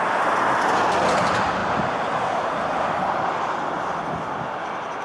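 Norfolk Southern diesel freight locomotive passing with its train of boxcars: a steady noise of engine and steel wheels on rail.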